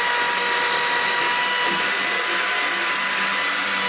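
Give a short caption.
Homemade jet-drive thruster, driven by a Gartt 530KV brushless electric motor, running steadily underwater at about 3000 RPM (20% throttle). It gives a steady high whine that barely changes pitch, over a hiss of churned water.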